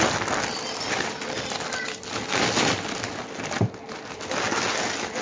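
Thin plastic bag crinkling and rustling as it is handled and peeled away from chilled chocolate cookie dough, with one soft thump about three and a half seconds in.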